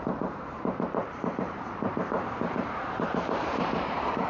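Microsoft Soundscape app's audio beacon: a fast, even run of drum beats, about four or five a second, signalling that the set destination lies off to the listener's left. Steady street noise lies underneath.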